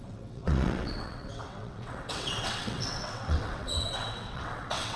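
Table tennis hall between points: celluloid balls knocking on tables and the wooden floor, a heavy thud about a second in that is the loudest sound, short high squeaks, and faint voices, all in a large echoing hall.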